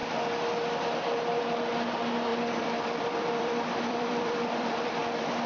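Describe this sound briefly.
Machinery of a pet food processing line running steadily.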